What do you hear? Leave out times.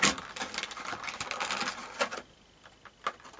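Crinkling and crackling of a Funko Pop's clear plastic packaging insert and cardboard window box being handled.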